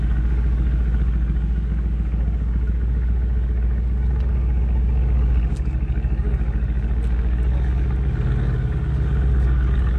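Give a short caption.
Mercedes-AMG GT R's twin-turbo V8 idling at its exhaust.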